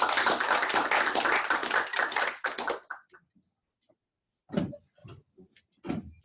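Audience applauding for about three seconds, the clapping stopping fairly suddenly. A few brief, scattered sounds follow near the end.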